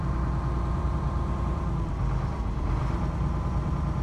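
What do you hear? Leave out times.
Excavator's diesel engine running steadily at a constant pitch.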